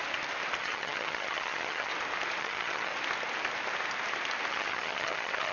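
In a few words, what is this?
applause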